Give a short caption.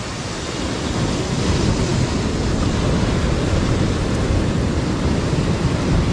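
Ocean surf washing and breaking against a rocky shoreline, with wind buffeting the microphone.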